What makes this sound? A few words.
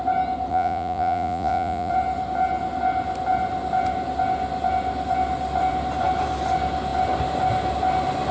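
crossing bell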